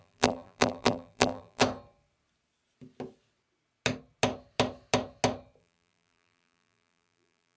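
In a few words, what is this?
mallet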